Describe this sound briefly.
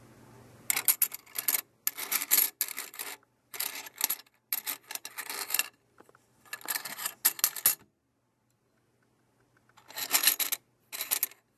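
Loose Austrian 3-euro Mosasaurus coins clinking and jingling against one another as they are handled and picked up by hand. The sound comes in short bursts.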